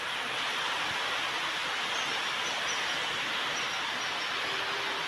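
Heavy rain pouring steadily onto banana leaves, palm fronds and trees: a dense, even hiss.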